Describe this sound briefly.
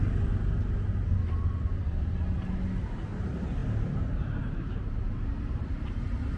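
City street traffic.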